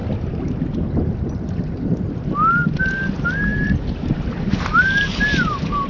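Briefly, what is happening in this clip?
Wind buffeting the microphone, with scattered crunches of footsteps on stony foreshore.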